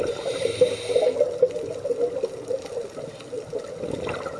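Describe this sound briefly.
Scuba diver breathing through a regulator underwater.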